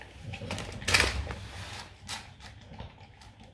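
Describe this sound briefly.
Rottweiler eating from a stainless steel bowl: irregular wet clicks of licking and chewing, with a few louder knocks of the muzzle against the steel bowl.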